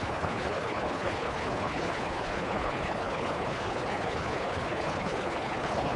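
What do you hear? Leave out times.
Water of a small river rapid rushing over rocks: a steady, even rush with no breaks.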